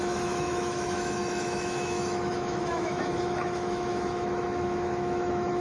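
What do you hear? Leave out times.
Band saw running with a steady, even hum while its blade rips a hardwood board into ring-width strips.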